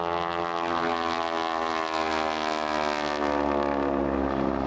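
Propeller airplane flying past with its engine at steady power, the engine note sliding slowly down in pitch as it passes.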